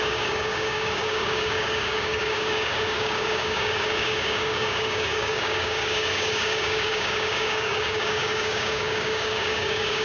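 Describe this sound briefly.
Airbus A321neo's twin turbofan engines running at idle thrust as the airliner taxis close by: a steady rushing jet noise with a constant whine held on one pitch.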